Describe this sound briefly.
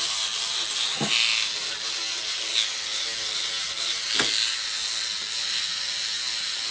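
Motorised microneedling pen (SkinPen) buzzing steadily as its needle cartridge is worked over the skin, punching micro-channels.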